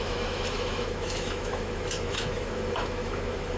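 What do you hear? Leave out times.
A few light clicks and taps of parts being handled and fitted on a Stihl MS 250 chainsaw, spaced irregularly.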